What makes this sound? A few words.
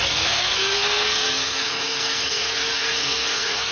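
power tool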